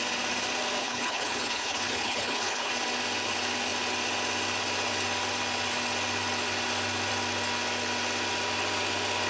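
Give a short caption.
Electric hand mixer running steadily at a constant speed, its beaters whipping cream in a bowl.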